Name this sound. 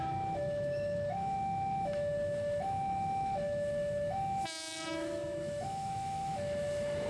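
level crossing alarm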